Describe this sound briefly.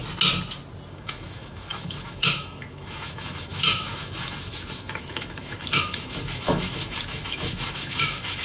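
Stiff brush scrubbing a live crab's shell in a stainless-steel bowl of water.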